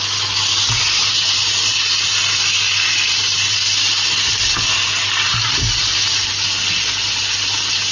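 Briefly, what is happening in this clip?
Fish fillets sizzling in melted butter in a non-stick frying pan.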